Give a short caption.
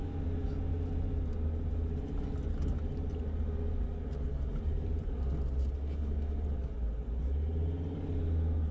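A Ford Ranger four-wheel drive on a dirt track, heard from inside the cabin. It makes a steady low engine and road rumble, and the engine note rises and falls gently as the revs change.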